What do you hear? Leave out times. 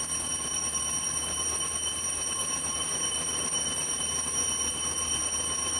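Altar bell rung continuously at the elevation during the consecration of the Mass.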